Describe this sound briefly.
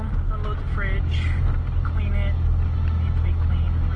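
Dodge pickup's Cummins diesel engine heard from inside the cab while driving, a steady low drone.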